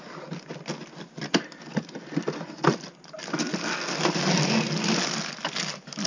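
A cardboard toy box being handled and opened, with a few sharp knocks, then a clear plastic bag of toy parts crinkling steadily from about three seconds in.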